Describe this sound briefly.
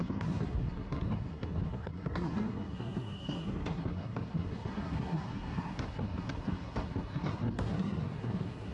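Aerial shell fireworks bursting one after another: frequent sharp bangs over a constant crackling rumble of many distant and near shots.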